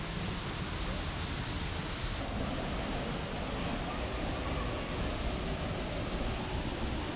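Cedar Falls pouring onto rocks close by: a loud, steady rush of falling water and spray, with a shift in its sound about two and a half seconds in.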